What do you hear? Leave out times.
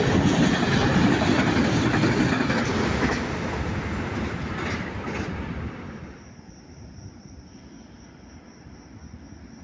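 Intermodal container freight train hauled by a Medway E494 electric locomotive passing through the station at speed.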